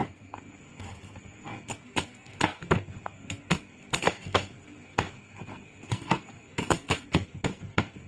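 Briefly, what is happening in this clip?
A large knife chopping through crisp deep-fried pork belly on a plastic cutting board: a long run of irregular sharp crunches and crackles as the crispy skin shatters, mixed with knocks of the blade on the board.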